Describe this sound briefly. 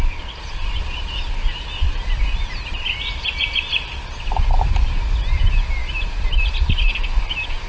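Several small songbirds singing and calling at once, many quick chirps and trills, over a low uneven rumble.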